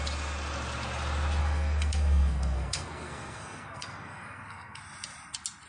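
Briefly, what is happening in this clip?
Scattered sharp metallic clicks and taps of tools on a small-block Chevy valve train, as the valve spring is compressed with a homemade pushrod lever and worked at with a magnetic pickup tool.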